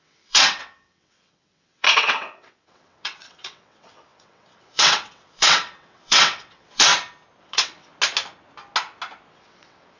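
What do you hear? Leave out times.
Hand hammer striking steel rivets through a rivet set, peening the heads over to join the plates and bars of a forged steel wine rack. About two dozen sharp metallic strikes come in irregular groups with pauses between them.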